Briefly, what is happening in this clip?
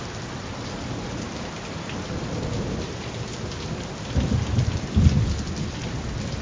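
Steady outdoor ambient noise, an even hiss over a low rumble.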